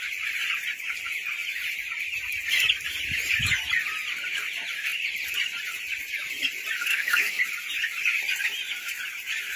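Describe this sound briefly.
A large flock of young broiler chicks peeping together in a dense, continuous chorus.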